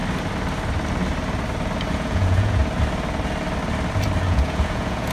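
Steady low mechanical hum with a faint even tone, with a few short clicks as a screwdriver works spade wire connectors off a brass solenoid valve.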